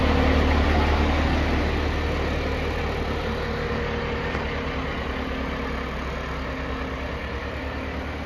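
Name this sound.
truck engine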